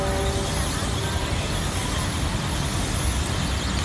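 Steady outdoor urban background noise, mostly a low rumble of distant traffic. A few steady ringing tones die away within the first second.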